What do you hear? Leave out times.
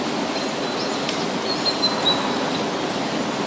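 Forest ambience: many small birds chirping and calling over a steady hiss.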